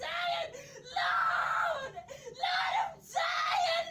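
A woman screaming and wailing in about four long, high-pitched cries, each under a second, with short breaks between them.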